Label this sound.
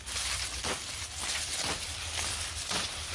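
knocks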